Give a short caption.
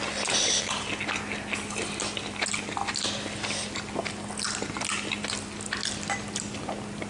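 Close-miked eating of spicy instant fire noodles with chopsticks: quiet wet chewing and slurping with many small scattered mouth clicks. A faint steady hum lies underneath.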